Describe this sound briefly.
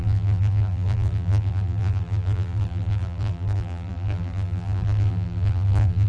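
PESA 620M diesel railbus coming in along the platform track, its diesel engine a steady low drone that grows louder as it draws near.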